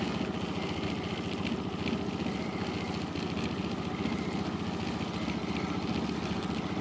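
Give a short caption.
Small outboard motor running steadily at low trolling speed.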